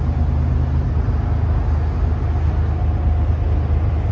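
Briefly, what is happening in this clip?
Loaded coal freight train running past: a steady low rumble with the drone of its diesel locomotives.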